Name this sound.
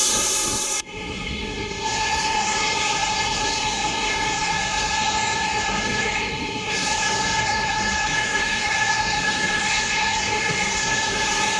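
train horn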